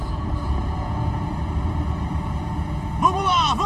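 Steady low rumble of an idling boat engine with a faint steady hum over it. A man's voice begins near the end.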